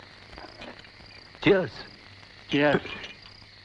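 Steady chirring of crickets, with two short voice utterances a little over a second apart.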